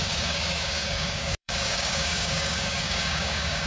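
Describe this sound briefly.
Batter-coated potato slices deep-frying in hot cooking oil: a steady hissing sizzle that swells louder several times.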